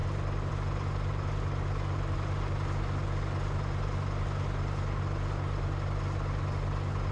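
Diesel engine idling steadily, a low even drone with no change in speed.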